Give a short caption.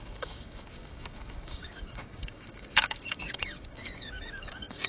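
A socket ratchet on an extension clicking in short runs as the battery hold-down bracket is bolted back in, with sharp metal clicks and thin, high squeaks.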